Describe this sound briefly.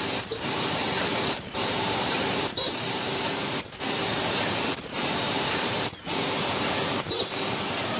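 Automated ultrasonic carton-sealing machine running, a steady mechanical clatter and whir.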